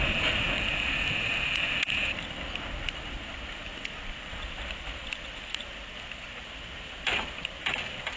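Saddle tank steam locomotive moving slowly away, hissing steam steadily until the hiss stops about one and a half seconds in, then a low rumble with a few sharp knocks near the end.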